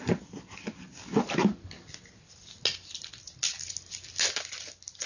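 Plastic packaging crinkling and rustling in irregular short bursts as a Funko Soda figure is unpacked from its can and bag.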